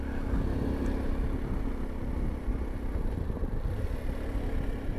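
Italika V200 motorcycle running at a steady cruising speed. A steady engine hum sits under a heavy low rumble of wind on the handlebar-mounted camera's microphone.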